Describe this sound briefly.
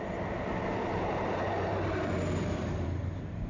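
Diesel engine of a self-propelled rail track machine approaching and passing at low speed.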